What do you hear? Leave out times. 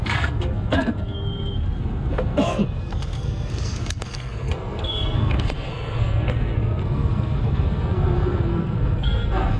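Gas burner under a wok running with a steady low roar.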